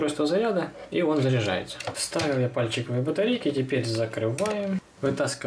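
A man's voice talking, quieter than the main narration, with light plastic clicks from the charging plug being pushed into a small remote-control toy submarine.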